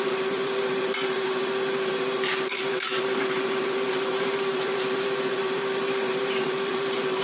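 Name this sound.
boring bar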